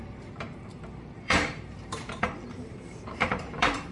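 Dishes clinking and knocking on a glass-topped table: a few sharp clinks, the loudest about one and a half seconds in, with two more near the end.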